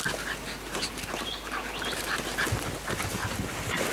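Two small shaggy dogs play-fighting, with many short, sharp yaps and growls and their feet scuffling in loose dirt.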